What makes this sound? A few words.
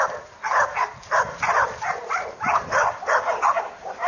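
dog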